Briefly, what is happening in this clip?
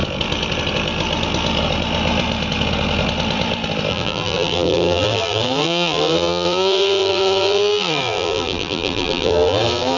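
A gas chainsaw runs at a steady idle.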